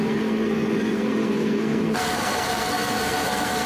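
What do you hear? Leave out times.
Steady low drone of an MC-130J Commando II's four turboprop engines, heard inside the aircraft in flight.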